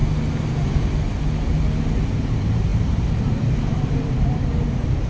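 Steady low engine rumble, holding even throughout.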